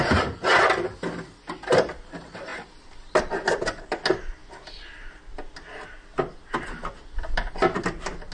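Hands working a metal mounting bracket into a car's rear side panel: irregular knocks, scrapes and rubs of metal against the sheet-metal bodywork and plastic trim.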